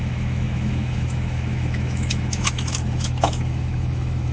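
A few faint clicks and light knocks as hands handle the metal casing of a BMW head unit being pulled out of the dashboard, over a steady low hum.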